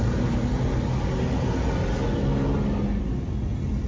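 Loud, steady engine hum and road noise of vehicles crawling in heavy traffic.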